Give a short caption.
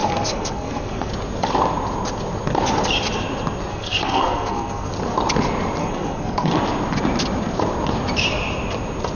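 Tennis rally on an indoor hard court.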